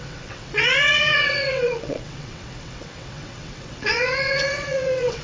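Domestic cat meowing in long, drawn-out calls, each rising and then falling in pitch. One call is ending at the start, then two more follow, about half a second in and about four seconds in.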